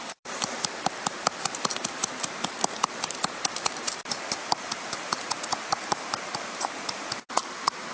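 Wooden pestle pounding salt and chillies in a small bowl: rapid sharp taps, several a second, starting about half a second in and breaking off for a moment near the end, over the steady rush of flowing river water.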